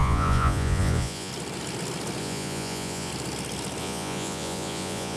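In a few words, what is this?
aircraft engine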